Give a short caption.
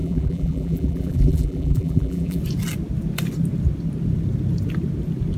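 Scattered small clicks and crackles from hands handling a freshly caught mud crab as its claws are tied, over a steady low rumble.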